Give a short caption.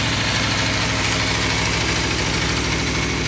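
Aprilia RSV4 1000 R's V4 engine idling steadily.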